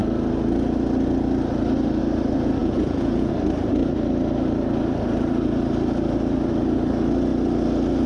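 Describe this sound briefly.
Predator 212 single-cylinder four-stroke engine on a Craftsman GT5000 garden tractor, running steadily under load as the tractor drives along a trail.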